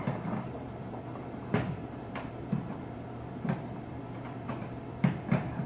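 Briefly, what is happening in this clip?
Irregular metallic clicks and clinks as brass quick-connect fittings on a refrigerant line set are threaded onto an air conditioner outdoor unit's service valves and turned with a wrench, over a steady low hum.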